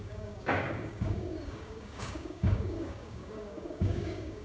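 Domestic pigeons cooing in repeated low wavering phrases, with several sudden low thumps.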